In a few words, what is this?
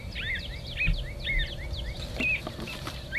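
bird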